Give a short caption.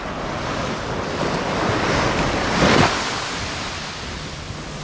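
Small waves washing up on a sandy beach in surges, with gusts of wind buffeting the microphone.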